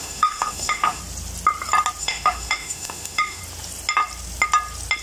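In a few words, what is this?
frying onions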